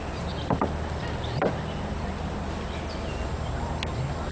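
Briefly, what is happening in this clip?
Horse's hooves knocking on a wooden plank teeter-totter.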